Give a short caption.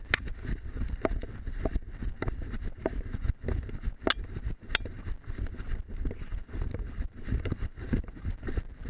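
Zipline trolley rolling along its steel cable: a steady noise heavy in the low end, dotted with many small clicks and rattles.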